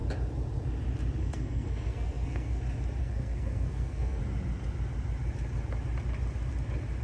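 A vehicle engine idling steadily with a deep, even rumble, with a few faint ticks over it.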